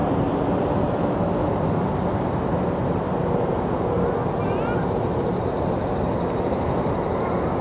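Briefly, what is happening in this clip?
Steady outdoor background rumble with a faint, slowly wavering engine drone, such as distant traffic.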